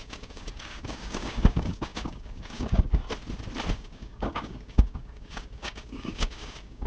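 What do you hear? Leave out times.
Irregular knocks, thumps and footsteps as a person handles cabinet boxes and their packaging on a wood floor.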